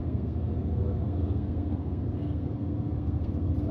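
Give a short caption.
Inside a moving car's cabin at highway speed.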